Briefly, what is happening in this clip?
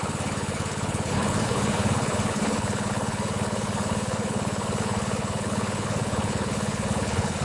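16 hp Briggs & Stratton single-cylinder overhead-valve engine of a riding lawnmower running steadily, just after its valve lash has been adjusted to cure hard turning over.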